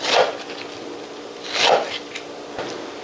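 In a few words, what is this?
knife chopping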